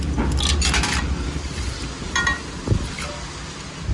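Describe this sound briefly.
Metal spoon clinking against an enamel pot as whole spices are tipped and stirred into water, with light splashes.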